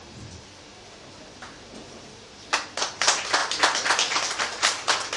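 A small audience clapping, starting about halfway through, with separate claps easy to pick out.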